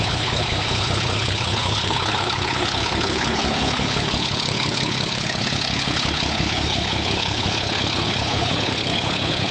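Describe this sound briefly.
Class 749 diesel locomotive approaching under power with a train.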